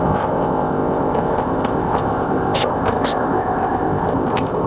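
Steady road and engine noise inside a moving car at highway speed, tyres and engine making an even rumble, with a few light clicks around the middle.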